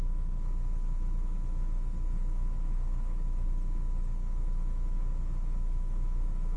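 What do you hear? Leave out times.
Steady low hum with a thin high-pitched tone running through it, unchanging throughout.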